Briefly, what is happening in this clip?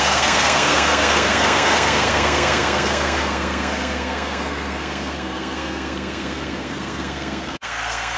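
Tractor engine running steadily as the tractor pushes snow with its front blade.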